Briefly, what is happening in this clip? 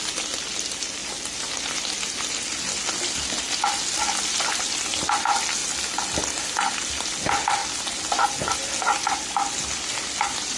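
Diced pork fat (salo) sizzling with a steady hiss as it renders into cracklings in a frying pan.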